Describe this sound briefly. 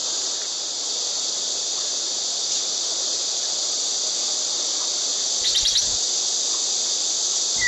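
Steady, shrill drone of insects.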